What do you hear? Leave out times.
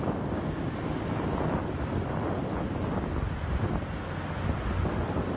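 Truck-mounted water well drilling rig running: a steady engine drone with a loud rushing noise over it.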